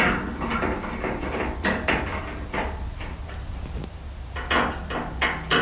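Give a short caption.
Scattered small clicks and taps of a screwdriver and screw working through the bracket into the handle of a steel griddle hood.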